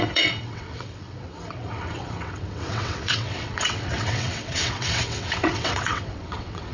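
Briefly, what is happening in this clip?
Metal fork and knife clinking and scraping against a dinner plate in irregular clusters while food is cut and gathered, each tap with a short ring.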